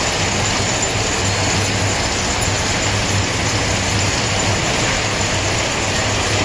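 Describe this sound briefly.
A 36-spindle hank-to-cone yarn winding machine running: a steady mechanical whirr and clatter of spindles, winding drums and turning hank swifts over a low hum.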